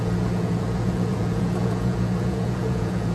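Steady low hum with an even hiss, the background drone of a running motor or appliance in the room.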